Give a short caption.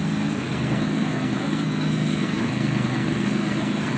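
A steady low mechanical hum, like an engine or machine running at a distance.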